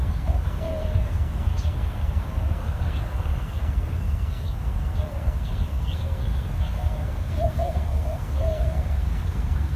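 Birds calling: doves cooing in repeated low warbling phrases, with many short high chirps from small birds, over a steady low rumble.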